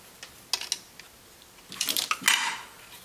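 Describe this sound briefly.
Steel E10 E-Torx hand wrench clinking and scraping against the glow plug controller's bolts and bracket as it is fitted on and worked.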